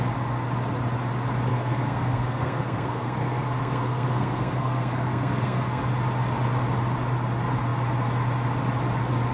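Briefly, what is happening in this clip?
Steady engine drone and tyre-on-road noise heard from inside a car driving at highway speed.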